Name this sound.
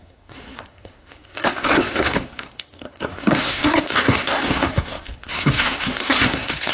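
plastic packaging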